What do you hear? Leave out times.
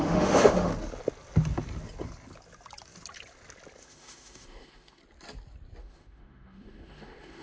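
Radio-controlled scale crawler truck driving through shallow stream water: its electric motor and gears run while the tyres churn and splash the water.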